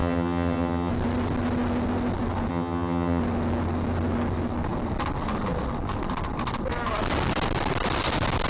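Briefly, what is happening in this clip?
Road noise inside moving vehicles heard through a dashcam.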